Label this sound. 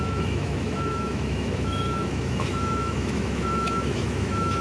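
reversing alarm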